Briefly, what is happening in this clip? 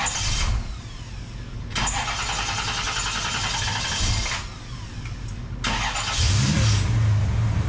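Small-block V8 of a 1969 Chevelle catching with a short rev after several brief rushes of noise.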